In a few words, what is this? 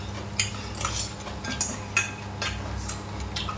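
cutlery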